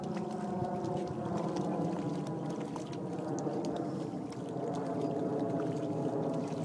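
A dog wading and splashing through shallow pond water, over a steady hum.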